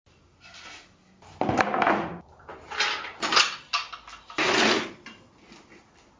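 Wood being handled on a table saw: a board and saw fittings slid and set down on the table, a few scrapes and knocks between about one and a half and four and a half seconds in. The saw is not running.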